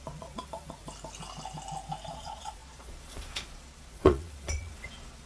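Bourbon poured from its glass bottle into a tasting glass: a run of quick glugs, about six a second, lasting about two and a half seconds. Then a loud knock about three and a half seconds in and a softer knock just after.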